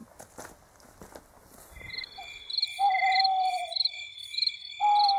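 An owl hooting twice, each hoot long and falling slightly, over a steady high chirring of crickets. This is the channel's owl-logo sound sting. Faint rustling and clicks come before it, in the first two seconds.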